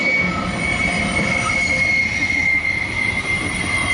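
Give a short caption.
Double-stack intermodal freight cars rolling past close by.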